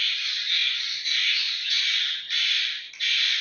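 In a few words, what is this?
koel chick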